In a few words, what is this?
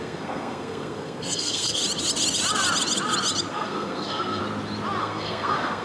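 barn swallow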